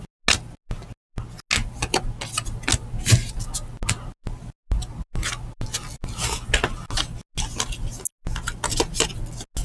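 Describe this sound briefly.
Trading cards being handled: faint, irregular clicks and snaps as the cards are flicked through and squared up by hand.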